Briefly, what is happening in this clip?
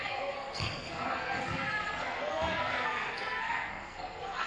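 A basketball being dribbled and bouncing on a gym's hardwood floor, with many players' and spectators' voices calling and shouting throughout.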